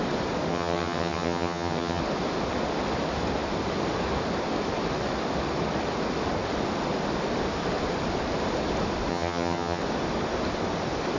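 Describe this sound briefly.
Steady rush of river water flowing over rocks, unchanging throughout.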